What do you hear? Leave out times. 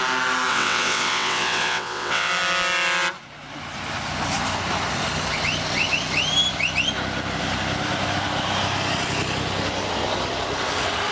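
Truck air horns sounding several notes together, the notes shifting a couple of times.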